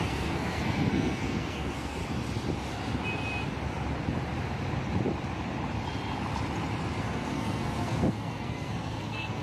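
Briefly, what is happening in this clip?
Steady highway traffic from cars and buses passing.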